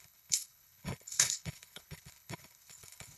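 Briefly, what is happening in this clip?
A few light clicks and taps as small resin cabochons and rhinestones are handled and set down on a tape strip, about five in all.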